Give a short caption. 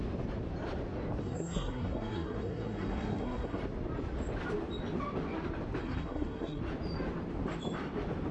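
Train rolling along the track: a steady rumble with repeated clicks of the wheels over the rails.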